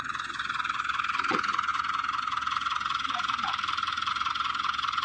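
A dense chorus of frogs calling, a fast trill held at one pitch.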